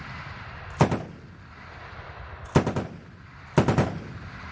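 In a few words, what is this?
gunfire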